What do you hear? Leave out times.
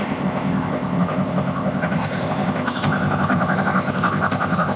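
Miniature ride-on train running along its track, getting louder as it approaches and passes close by.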